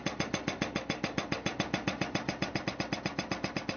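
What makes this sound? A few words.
hydraulic breaker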